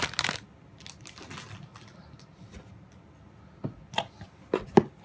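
Close handling noise of objects being moved about and set down: a quick cluster of sharp knocks and rustles at the start, a quieter stretch of faint rustling, then a few more separate clicks and knocks near the end.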